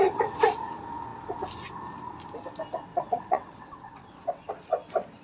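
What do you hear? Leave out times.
Aseel rooster clucking.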